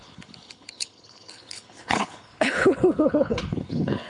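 Lion cub snarling and growling over its meat in a quick run of short, rough calls after a sharp opening hiss about two seconds in, guarding its food from the other cubs.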